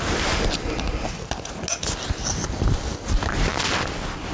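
Canoe pack's nylon shoulder straps and webbing rustling and scraping as they are pulled tight, with several sharp clicks from the strap hardware.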